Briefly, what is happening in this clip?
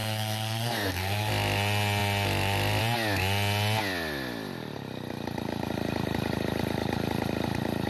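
Stihl 070 two-stroke chainsaw ripping lengthwise through a pine log.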